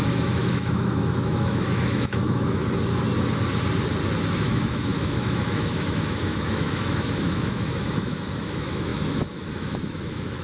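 Steady low rumble of a BNSF double-stack container train's cars rolling across an elevated steel bridge, with wind noise on the microphone.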